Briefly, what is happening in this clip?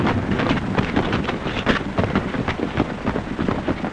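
Sustained gunfire with rapid machine-gun fire.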